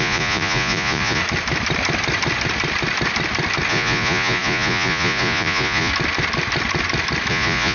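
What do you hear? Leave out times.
Vintage stationary engines running, a steady, rapid run of regular firing beats.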